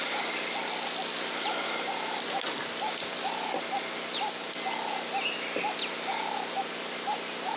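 Birds calling in the bush: short low hooting notes repeat about twice a second over a high, pulsing call that goes on without a break. A single sharp click sounds about two and a half seconds in.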